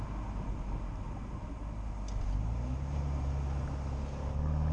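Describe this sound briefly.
2020 MINI JCW Countryman's turbocharged four-cylinder exhaust while driving, a low rumble over road noise.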